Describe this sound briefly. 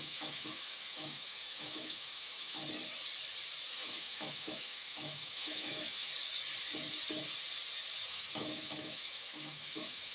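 Onions, green pepper and grated carrots sizzling in oil in an aluminium pot, with a spatula stirring and scraping through them in many short, irregular strokes.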